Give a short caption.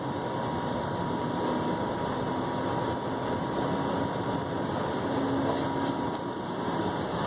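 TTC Flexity Outlook low-floor streetcar running along its route, heard from inside the passenger cabin. It makes a steady rumble of rolling and running noise with a constant thin high hum.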